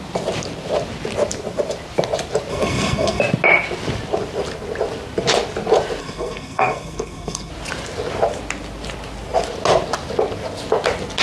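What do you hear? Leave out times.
Stone pestle knocking and grinding in a volcanic-stone molcajete, crushing onion and garlic: irregular clacks and scrapes, with a few sharp stone-on-stone clinks that ring briefly.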